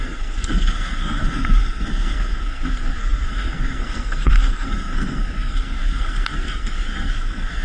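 Dog sled runners sliding over snow, a steady hiss with a low rumble as the team pulls the sled along. A sharp knock sounds about four seconds in.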